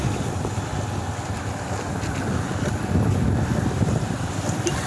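Wind rushing over the microphone of a moving motorcycle, with the bike's engine and road noise running beneath. The rush swells louder about three seconds in.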